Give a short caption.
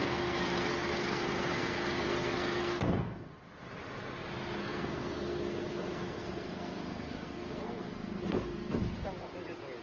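Kia Morning's small petrol engine idling steadily, with a held hum.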